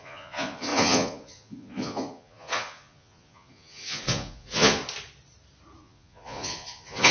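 Handling sounds from working the wires of a multiple switch box with pliers: a series of short scrapes and clicks of metal tool and stiff copper wire, about one a second, the loudest near the end.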